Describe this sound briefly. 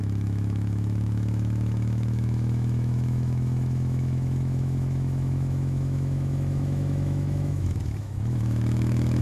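Kawasaki W800's air-cooled parallel-twin engine through its stock exhaust.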